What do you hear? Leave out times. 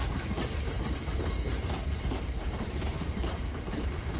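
Freight wagons of a GB Railfreight train rolling past with a steady low rumble and a stream of wheel clicks. Short high-pitched wheel squeals come several times.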